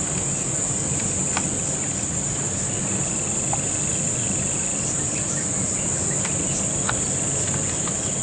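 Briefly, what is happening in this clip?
Steady high-pitched chorus of insects in grass and rice fields, shrill and continuous.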